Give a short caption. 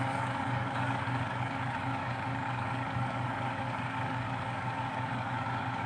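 Diesel engines of a Komatsu PC80 excavator and a dump truck running close by while the excavator loads the truck.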